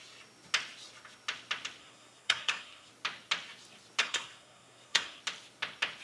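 Chalk tapping and scratching on a blackboard as a line of words is written: a run of sharp, irregular taps, about two a second, each with a short scratchy tail.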